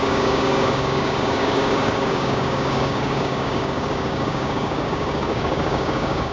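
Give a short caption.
Cabin noise of a Robinson R44 II helicopter in flight: its six-cylinder Lycoming piston engine and rotors make a steady low drone.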